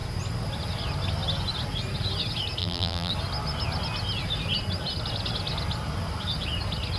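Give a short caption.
Newly hatched chicks peeping continuously: many short, high chirps, mostly falling in pitch, overlapping from several birds. A steady low rumble runs underneath.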